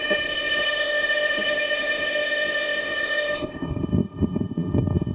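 2M62U diesel locomotive's horn sounding one long, steady signal that cuts off about three and a half seconds in, the departure signal. Afterwards, gusts of wind buffet the microphone over a low rumble.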